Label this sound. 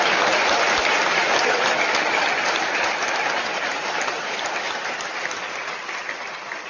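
audience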